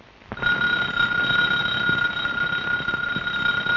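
Electric doorbell ringing in one long continuous ring of nearly four seconds, a steady tone over a rattling buzz, starting about half a second in and cutting off at the end: someone is at the door.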